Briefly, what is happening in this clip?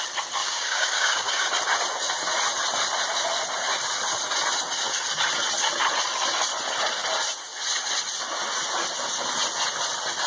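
Compressed-air blow gun blasting dirt off an engine.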